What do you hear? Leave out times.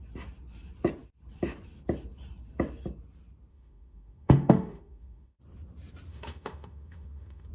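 Rolling pin knocking against a countertop as a ball of dough is flattened.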